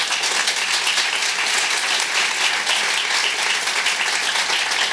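Church congregation applauding, a steady, dense clapping that holds at one level throughout.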